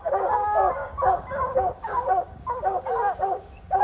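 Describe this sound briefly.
A pack of hunting dogs barking and baying in rapid, overlapping calls at a black bear they have treed; it is the treed bark that tells the hunters the bear is up a tree.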